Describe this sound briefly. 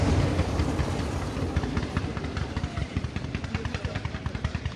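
Fireworks going off.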